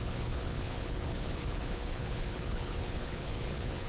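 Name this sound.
static hiss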